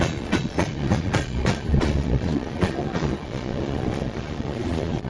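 Moving passenger train heard from an open coach doorway: a loud, heavy rumble of wheels on rails with a quick, uneven clickety-clack over rail joints. The clicking stops about three seconds in, leaving a steady rumble.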